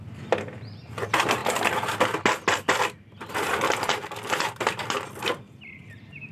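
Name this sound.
plastic packaging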